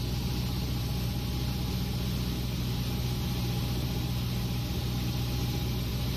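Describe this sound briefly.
Cessna 150's four-cylinder Continental O-200 engine and propeller droning steadily from inside the cockpit, at reduced power on final approach to land.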